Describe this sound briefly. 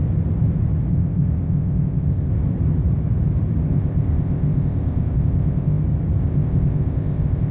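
Airbus A350 cabin noise on approach with the landing gear down: a steady low rumble with a softer hiss above it. Two brief sharp knocks cut through it.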